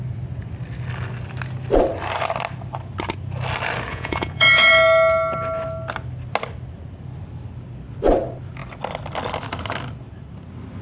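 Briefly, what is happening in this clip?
Toys being handled.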